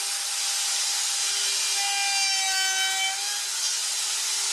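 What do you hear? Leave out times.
Plunge router running at full speed, its 8-degree dovetail bit cutting through-dovetail tails in redwood through a template; the whine wavers in pitch several times.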